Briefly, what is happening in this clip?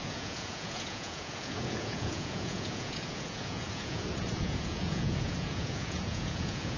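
Steady heavy rain falling, with rolling thunder rumbling low underneath and swelling a few times.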